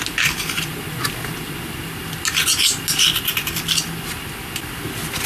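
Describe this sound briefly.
Small pick scraping and breaking up pressed eyeshadow in a plastic compact pan. It makes faint, scratchy clicks in short bursts.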